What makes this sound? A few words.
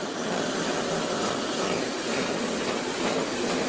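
lathe machine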